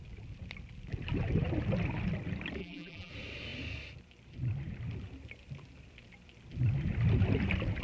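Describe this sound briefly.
Scuba diver breathing underwater through a regulator.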